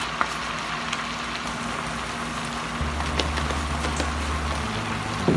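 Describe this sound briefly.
Chopped zucchini, tomatoes and spinach sautéing in a pan: a steady sizzle, with a few faint taps.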